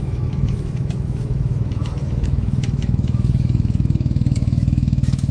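City street noise heard from a moving bicycle: a steady low rumble with motor traffic and scattered light clicks and rattles, the rumble taking on a fast flutter in the second half.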